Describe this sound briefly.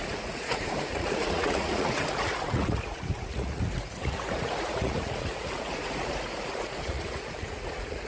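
Sea waves washing against shore rocks, rising and falling in several surges, with wind buffeting the microphone.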